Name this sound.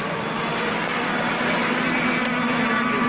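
aircraft engine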